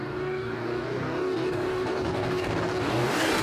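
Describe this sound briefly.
Turbocharged Fox-body Mustang drag car's engine revving up.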